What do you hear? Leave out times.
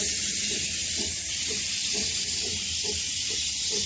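Narrow-gauge saddle-tank steam locomotive pulling away with a loud hiss of steam escaping from its cylinders.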